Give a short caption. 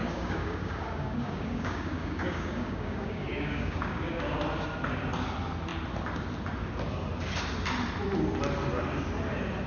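Table tennis rally: a ball clicking sharply off the paddles and bouncing on the table, again and again.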